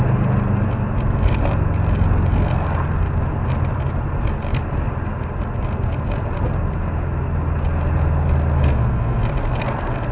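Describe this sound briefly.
Subaru WRX STI's turbocharged flat-four engine and road noise heard from inside the cabin while driving.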